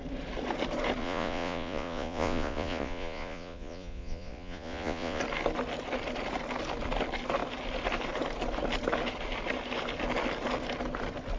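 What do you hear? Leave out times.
Mountain bike rolling along a dirt and gravel single-track: a steady rattle and buzz from the tyres and bike, easing off briefly a few times.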